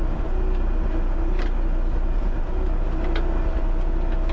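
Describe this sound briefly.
John Deere 60D mini excavator's diesel engine running steadily with a constant hum.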